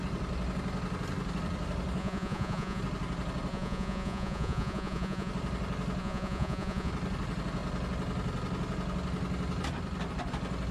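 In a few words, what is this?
boat engine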